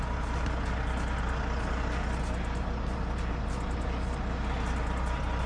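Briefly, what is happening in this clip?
Western Star truck's diesel engine idling steadily.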